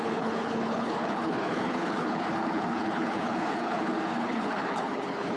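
Kato crane truck's diesel engine running steadily, a few even tones in its sound shifting slightly in pitch over the seconds. A single sharp click sounds near the end.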